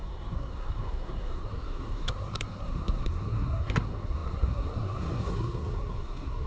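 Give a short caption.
Automatic scooter being ridden at steady speed: engine running under a low rumble of wind on the microphone, with a thin whine that drifts gently up and down in pitch as the speed changes.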